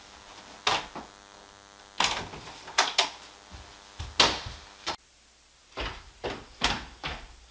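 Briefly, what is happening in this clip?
Footsteps on wooden basement stairs.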